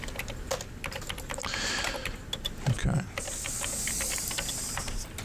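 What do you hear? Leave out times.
Computer keyboard typing in quick irregular runs of key clicks, with a few dull thumps.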